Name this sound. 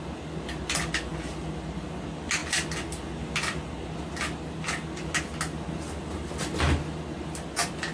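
glue gun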